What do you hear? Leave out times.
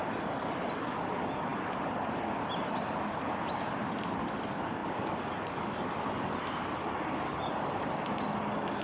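Steady outdoor background roar, like distant traffic.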